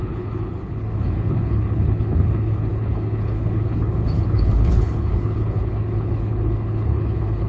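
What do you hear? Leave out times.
Cabin noise of a Boeing 747-400 taxiing: a steady hum from its four turbofan engines at low taxi thrust over the rumble of the gear rolling on the taxiway.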